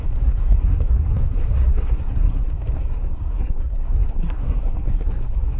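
Car driving on an unpaved dirt road: a loud, steady low rumble from the tyres and running gear, with constant rattling and clatter over the rough surface.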